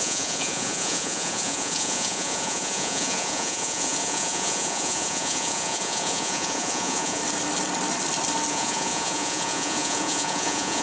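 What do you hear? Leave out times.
Steady machine noise of an automatic pipe welding station at work: an even hiss with a hum.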